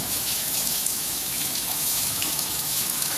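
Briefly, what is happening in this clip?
Heavy rain falling steadily onto a concrete rooftop, a constant hiss of rain.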